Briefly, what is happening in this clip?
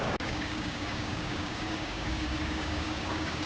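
Steady outdoor background noise.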